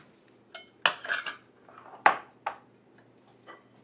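Glass bowls and metal kitchen utensils clinking and knocking as they are moved about on a countertop: a few sharp clinks with short ringing, a cluster about a second in and the loudest near two and a quarter seconds.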